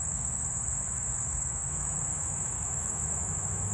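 Steady, unbroken high-pitched trilling of insects, with a faint low rumble underneath.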